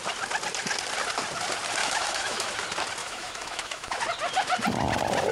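Birds calling over a steady outdoor ambience. A voice comes in about four and a half seconds in and is louder than the birds.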